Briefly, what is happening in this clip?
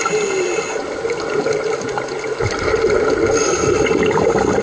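Underwater sound over a shallow coral reef: a continuous wash of moving water with dense fine crackling, swelling louder and fading back a few times.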